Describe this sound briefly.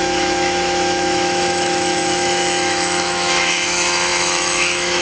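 Table-mounted circular saw running steadily with a constant hum, cutting notches in small strips of wood.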